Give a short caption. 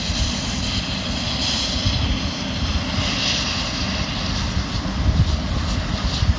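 Eurocopter EC135 air ambulance helicopter starting up.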